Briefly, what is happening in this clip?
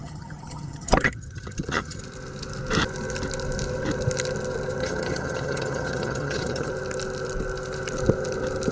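Underwater sound heard through a GoPro's waterproof housing: a steady droning hum of several fixed tones over a wash of noise.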